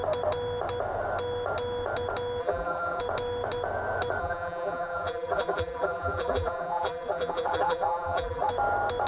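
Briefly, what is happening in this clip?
Morse code (CW) tones beeping on and off in irregular short and long elements over receiver hiss, from the small speaker of a pocket uSDX-clone HF transceiver. The tone is mostly at one pitch and now and then a higher one, with light clicks as it keys.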